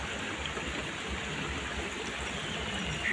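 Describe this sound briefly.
Steady rush of flowing water, an even noise with no pauses.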